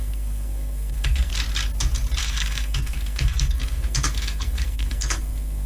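Computer keyboard typing in quick runs of keystrokes, with a pause of about a second near the start.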